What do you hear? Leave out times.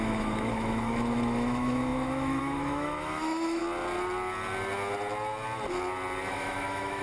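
600 cc racing motorcycle engine running at high revs, its pitch sinking and climbing several times as it slows for and drives out of corners.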